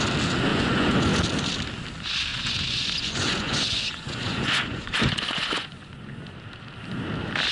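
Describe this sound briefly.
Skis hissing through deep powder snow at speed, mixed with rushing wind on the microphone; the noise swells and eases in turn after turn.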